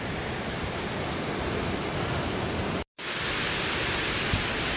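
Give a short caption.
Sea surf breaking on a sandy beach with wind buffeting the microphone: a steady rushing noise with uneven low rumble.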